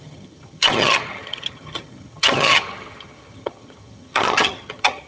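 Nail gun firing into wooden strips fastened over a cabin wall. It gives sharp shots about a second and a half apart, then a quick cluster of several near the end, each trailing off briefly.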